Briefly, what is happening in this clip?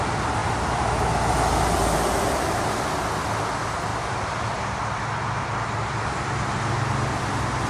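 Road traffic running steadily, with a few vehicles swelling louder as they pass.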